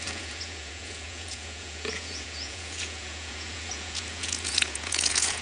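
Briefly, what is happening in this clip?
Crinkling and rustling of a large canvas sheet being handled during painting.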